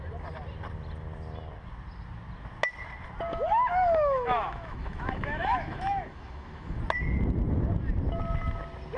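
A softball bat hitting the ball with a sharp crack and a brief ringing ping, followed by players shouting; a second crack of the same kind comes about four seconds later. There is low wind rumble on the microphone shortly after the second hit.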